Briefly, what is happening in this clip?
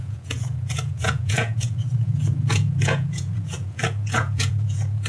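A deck of oracle cards being shuffled by hand.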